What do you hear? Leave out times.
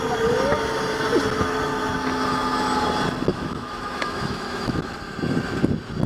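Small propeller plane's engines running with a steady droning tone over a broad rumble as the plane taxis.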